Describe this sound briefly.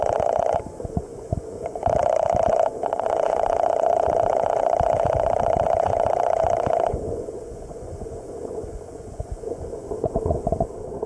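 Rushing of a fast, swollen river current recorded through a submerged camera, a loud steady hum with a rumbling low end.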